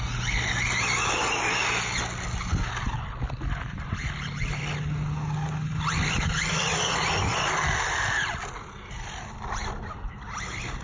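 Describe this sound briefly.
Electric Traxxas RC car running on a 3S LiPo pack.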